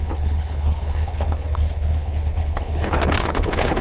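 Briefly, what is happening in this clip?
Single-engine light aircraft's piston engine idling on the ground with its propeller turning: a steady loud low hum.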